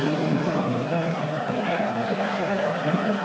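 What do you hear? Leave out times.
Steady background noise of a football stadium with no crowd in it, with faint distant voices, such as players calling, drifting in now and then.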